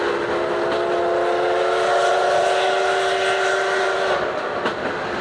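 C58 steam locomotive's whistle sounding one long blast of about four and a half seconds, several tones together, heard from a passenger coach behind it over the train's steady running noise.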